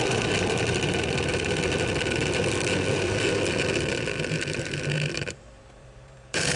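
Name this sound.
model locomotive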